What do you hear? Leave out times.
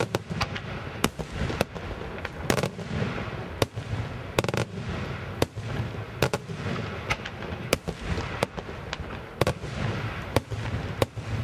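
Daytime fireworks display.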